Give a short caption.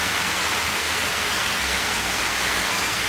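A steady, even hiss with a faint low hum underneath, unbroken and without clicks or knocks.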